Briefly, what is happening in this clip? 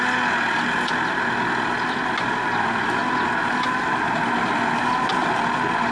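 Sugarcane grab loader's engine running steadily as the machine drives with a load of cane in its grab, with sharp knocks and clanks scattered throughout.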